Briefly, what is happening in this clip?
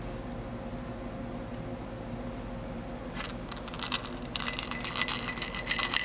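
Small hard chocolate balls poured from a cup and rattling onto a crepe.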